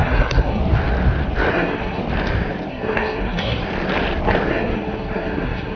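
Mountain bike rolling over a grooved concrete track, heard from the handlebars as a steady rumble of tyres and wind on the microphone, with a few sharp rattles and knocks from bumps.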